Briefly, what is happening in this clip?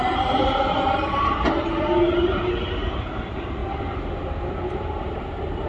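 Keikyu 1000 series electric train pulling out and accelerating away.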